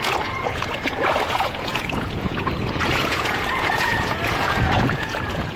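Shallow seawater splashing and trickling as a dog is washed in it, with uneven, irregular splashes.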